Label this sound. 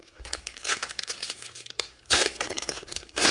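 card pack wrapper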